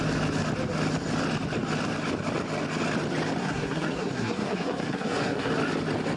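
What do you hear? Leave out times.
Ferry's engines running with a steady low drone under a constant rushing noise.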